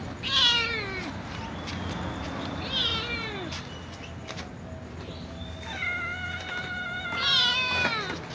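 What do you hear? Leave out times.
Young cats meowing over and over, begging for food.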